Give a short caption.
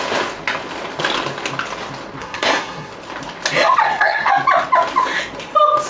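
Two women laughing hard.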